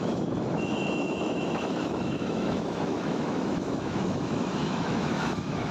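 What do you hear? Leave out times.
Motorcycle running at road speed with wind rushing over the microphone, a steady loud rumble.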